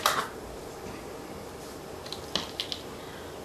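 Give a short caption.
Light clicks and taps from hands handling small objects.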